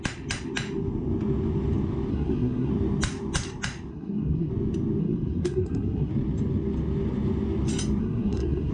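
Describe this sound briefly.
Hand hammer striking a hot 1095 high-carbon steel knife blade on an anvil as it is forged out.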